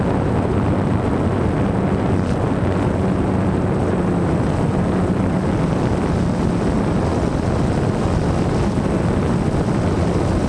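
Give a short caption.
Drone motors and propellers whirring steadily in flight, heard from the drone's onboard camera.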